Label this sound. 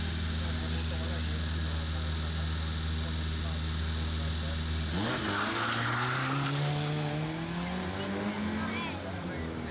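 car engine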